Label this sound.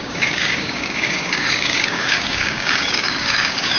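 toy motor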